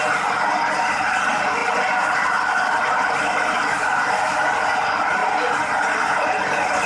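Tyre retreading workshop machinery running with a steady mechanical noise that holds at an even level throughout.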